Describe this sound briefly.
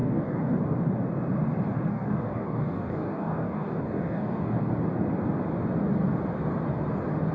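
Boeing 747 jet engines at take-off thrust as the airliner lifts off and climbs away: a steady, dense jet noise with a strong low rumble.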